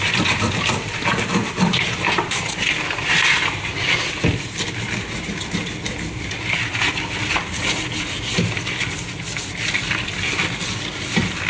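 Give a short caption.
Water from a kitchen tap running into a stainless steel sink, mixed with rubbing and small knocks from rubber-gloved hands wiping the chrome faucet.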